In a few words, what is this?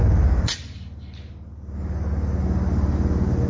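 air rifle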